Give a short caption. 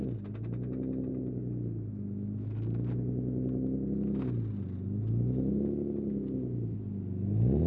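Drift-car engines revving hard, the pitch climbing and falling again and again.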